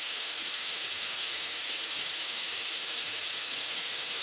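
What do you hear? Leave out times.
Homemade Tesla coil running: a loud, steady hiss from its spark gap firing.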